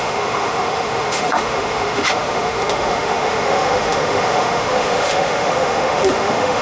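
Light handling sounds of a cotton candle wick and a small wooden wick block: two short clicks about one and two seconds in and a few fainter ones later, as the block is handled and set down on a wooden board, over a steady low hum.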